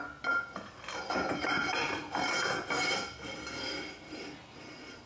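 A steel pipe sliding down inside a steel axle tube, scraping and clinking against the tube and the socket, with a metallic ringing. The clinks come thick in the first three seconds and die away after about four.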